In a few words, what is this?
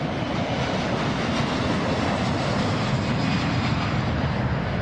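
jet engine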